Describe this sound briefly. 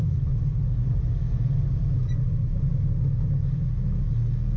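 Sport-fishing boat's engines running, a steady low rumble that holds throughout.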